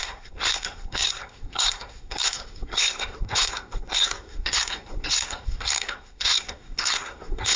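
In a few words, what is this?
ratchet wrench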